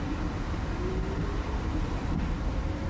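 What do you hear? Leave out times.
Inside a New York City subway car on the 6 line as it pulls out of a station.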